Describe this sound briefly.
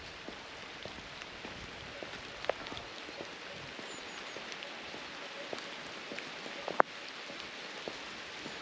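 Rain falling: a steady patter with many small drop ticks and a few louder single drops.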